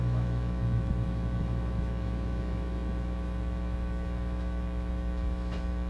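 Steady electrical mains hum in the broadcast audio, with two faint ticks near the end.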